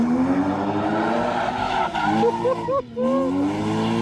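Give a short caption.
Porsche Boxster doing a burnout and donuts: the engine revs hard with the rear tires spinning and squealing on the pavement.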